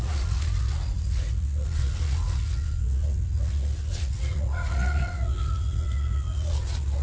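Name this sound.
rooster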